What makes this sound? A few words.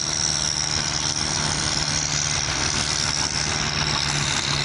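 tractor engine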